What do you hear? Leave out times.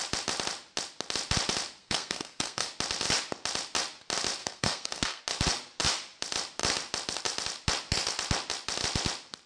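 Ground-fired crackling firework cake going off.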